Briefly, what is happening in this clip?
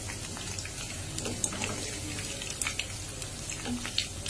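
Oil sizzling and crackling steadily around filled pitha pastries frying in a non-stick wok, with a wooden spatula turning them.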